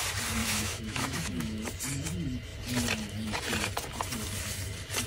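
Paper pages and a card tag of a handmade junk journal being handled and turned: a soft rustle followed by scattered small taps and clicks of paper. A faint, low, wavering tone runs underneath.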